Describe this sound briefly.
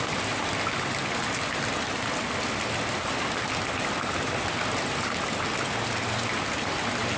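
Steady rain falling on trees and foliage, a continuous hiss with scattered sharp ticks of drops striking nearby.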